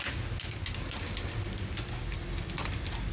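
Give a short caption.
Irregular small clicks and taps of a diamond painting drill pen picking round drills out of a plastic tray and pressing them onto the canvas, over a low steady hum.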